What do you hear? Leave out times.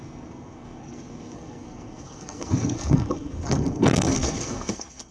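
Steady road noise heard from inside a car.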